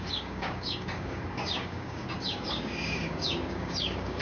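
Small birds chirping repeatedly, short falling chirps about twice a second, over a low steady hum.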